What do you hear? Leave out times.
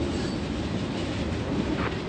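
Freight cars of a CSX train rolling past: a steady rumble of steel wheels on the rails with a few faint clacks, the cars going by at an even speed.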